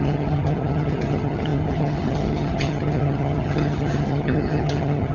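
Steady low room hum, with a faint click or two from dishes and plastic wrap being handled on a meal tray.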